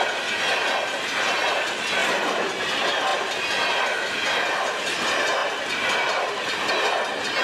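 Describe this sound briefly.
Empty covered hopper cars rolling past close by, their steel wheels clacking in a steady beat under a loud rattling din.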